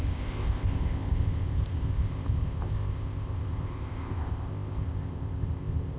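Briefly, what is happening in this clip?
Car engine and road noise.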